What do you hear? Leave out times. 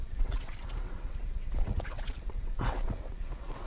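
Steady high-pitched chirring of crickets.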